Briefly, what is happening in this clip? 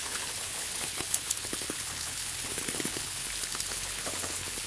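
Steady rain: an even hiss with many separate drops striking close by.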